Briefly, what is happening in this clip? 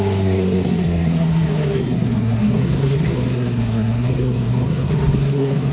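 Fishing boat's engine running steadily.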